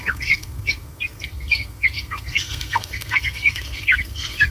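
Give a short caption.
A flock of Natal spurfowls feeding on grain on a tree stump.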